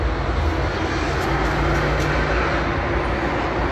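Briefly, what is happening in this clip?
Outdoor vehicle noise.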